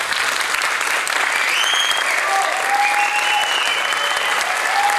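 Audience applauding steadily, with a few cheers and whistles rising over the clapping from about two seconds in.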